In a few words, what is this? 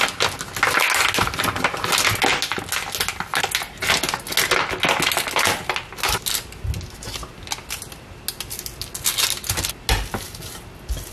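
knife chopping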